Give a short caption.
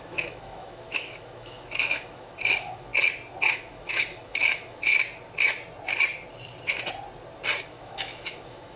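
Hand-twisted pepper mill grinding black peppercorns.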